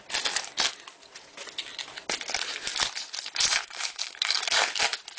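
Foil wrapper of a 2011 Topps Chrome football card pack being torn open and crinkled by hand: a run of irregular crackles and rustles.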